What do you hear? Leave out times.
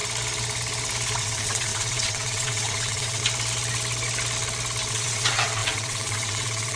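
Small DC electric motor of a miniature strawberry crusher running with a steady hum.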